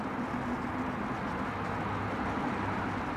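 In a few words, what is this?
traffic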